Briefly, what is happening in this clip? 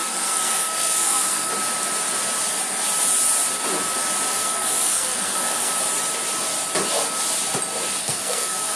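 Numatic cordless tub vacuum cleaner running steadily with a constant whine and hiss while its floor head is pushed over laminate floor picking up debris, with scattered sharp clicks.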